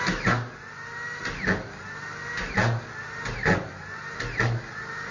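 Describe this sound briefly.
Corded stand-up screw gun driving screws down through a wooden subfloor into the joists.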